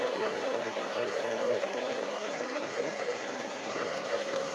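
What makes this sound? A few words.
metal lathe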